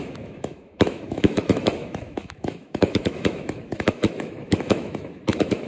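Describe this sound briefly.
Consumer firework cakes firing aerial shots.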